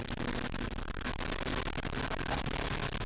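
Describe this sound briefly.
Rally car engine at full load, heard from inside the stripped cabin and very loud throughout. Its pitch climbs and falls again several times as the car accelerates and shifts through the gears.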